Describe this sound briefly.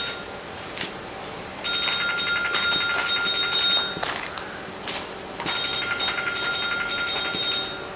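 Phone ringing with a trilling bell-style ringtone.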